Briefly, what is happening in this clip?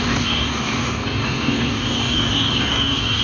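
Electric axle motors of a motor-on-axle RC rock crawler running slowly under load as it climbs a near-vertical rock face: a faint, steady hum with a thin whine above it.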